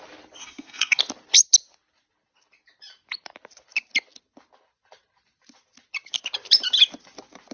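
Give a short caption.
Lovebirds giving short, high chirps now and then, with scratching and rustling of shredded paper and cardboard as they move and pick about the cage floor.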